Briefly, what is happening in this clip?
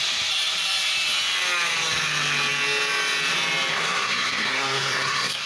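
Handheld power tool cutting into wood, its motor pitch wavering as it bites.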